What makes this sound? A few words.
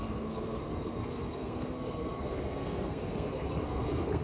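train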